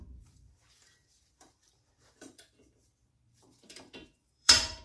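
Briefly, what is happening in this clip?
Scattered clunks and knocks of a coilover strut being handled and fitted into the wheel hub.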